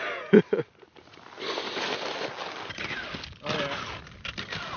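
A few words at the start, then skis sliding and scraping over snow with the light knocks of stepping and poling.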